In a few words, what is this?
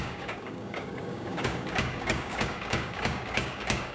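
power hammer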